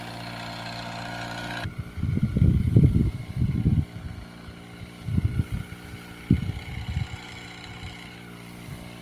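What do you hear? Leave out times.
Small engine of a motorized backpack sprayer running steadily while it sprays, with repeated loud low thumps on the microphone.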